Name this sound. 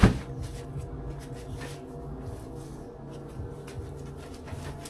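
cement sack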